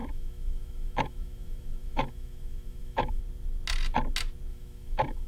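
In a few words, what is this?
clock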